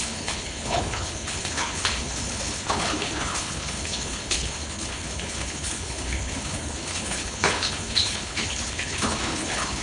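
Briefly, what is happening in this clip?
Snails frying in hot oil in a metal pan, a steady sizzle, with small clinks of a metal spoon against the pan as the snails are scooped out.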